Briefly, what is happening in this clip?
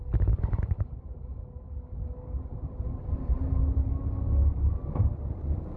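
Bus heard from inside the cab while it is driving.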